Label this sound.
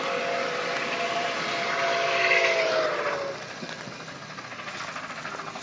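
steam whistle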